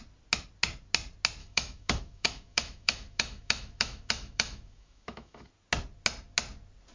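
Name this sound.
hammer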